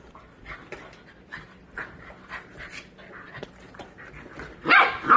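Two dogs play-wrestling: panting and short soft sounds throughout, then two loud, sharp play cries about four and a half seconds in.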